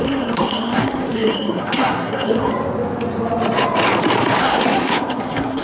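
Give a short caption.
Cardboard wrapping and packing tape being torn open and unfolded by hand: irregular crackling, ripping and rustling with sharp scrapes.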